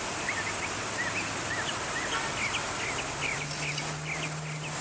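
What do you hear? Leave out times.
Northern mockingbird singing: clusters of short, sharp high notes in quick bursts, over steady background noise.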